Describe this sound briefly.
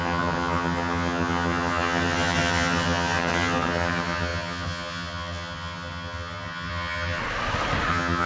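Road traffic: motor vehicles passing.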